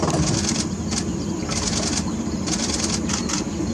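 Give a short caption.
Boat motor idling with a steady low hum.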